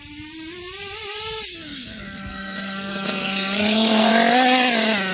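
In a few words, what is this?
nitro RC engine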